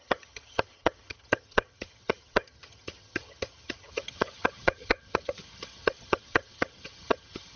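Eggs boiling in a pan of water over a wood fire, rattling against each other and the pan in a quick series of sharp clicks, about four or five a second, steady at first and then more uneven.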